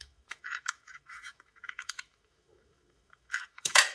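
Hands handling a small round black plastic part: light clicks and scrapes of fingers and nails on plastic, with a sharper clack and scrape about four seconds in, the loudest sound.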